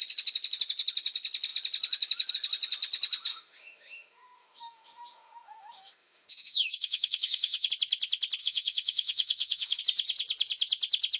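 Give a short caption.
Songbird recording of a crested jay (cililin) and a canary.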